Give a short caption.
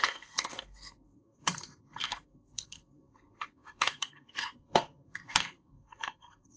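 Hard plastic toy kitchen pieces (play food, a toy spatula, a lunchbox tray) clicking and clattering against each other and the plastic case as they are handled, in irregular bursts after a short quiet opening.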